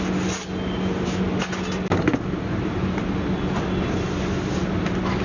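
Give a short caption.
Steady machine hum and street noise, with scattered soft knocks of dough being handled on a steel counter.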